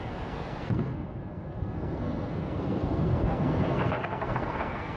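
Aerial fireworks: one sharp bang of a shell bursting about a second in, then a spell of crackling about four seconds in, over a steady rumble.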